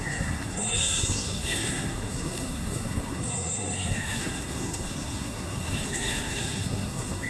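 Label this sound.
bird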